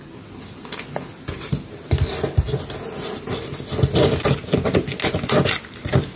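Mini baseball cards being handled and laid down on a table: faint, irregular small clicks, taps and rustles of card stock, starting about one and a half seconds in.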